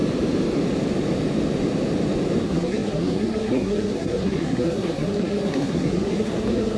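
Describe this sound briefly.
Steady low rushing noise of wind and flowing river water.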